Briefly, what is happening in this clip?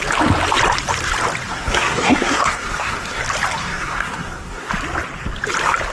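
Small waves lapping at the lake's edge: a light, irregular splashing.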